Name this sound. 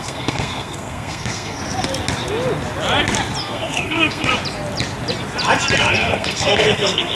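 voices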